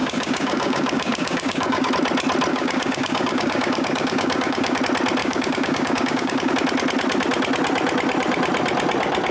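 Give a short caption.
Vintage single-cylinder air-cooled Petter diesel on a fifty-year-old dumper, running steadily with a fast, even beat of firing strokes just after a hand-cranked cold start, burning filtered waste chip-pan oil.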